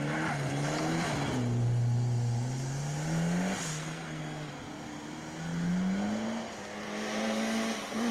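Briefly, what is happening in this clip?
Rally car engines revving hard as the cars drive through bends one after another, the pitch climbing through the gears and dropping sharply on lifts and downshifts.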